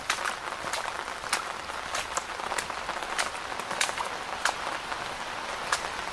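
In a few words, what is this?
rain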